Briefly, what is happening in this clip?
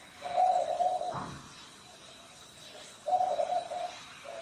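A dove cooing in short phrases.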